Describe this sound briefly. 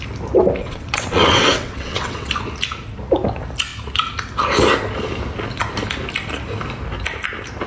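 Noodles being slurped.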